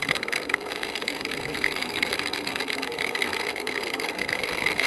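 Steady rush of travel at speed down a mountain road, with wind and road noise and a thin high hum on top.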